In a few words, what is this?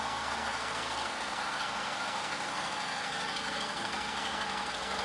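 motorcycle engine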